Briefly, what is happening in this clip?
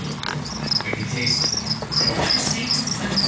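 A cricket chirping.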